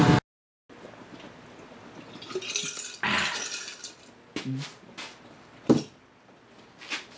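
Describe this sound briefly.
1990 Johnson 15 hp two-stroke twin outboard running steadily on a swapped-in all-metal carburettor.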